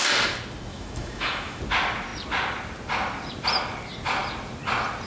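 A single shot from an air rifle, one sharp crack right at the start with a brief tail, firing a 15.89-grain 5.5 mm pellet at about 490 feet per second through a muzzle-mounted chronograph. After it comes a run of soft, evenly spaced scuffs, about one every half second or so.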